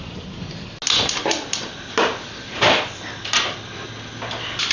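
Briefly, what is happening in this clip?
Clatter of household metalware.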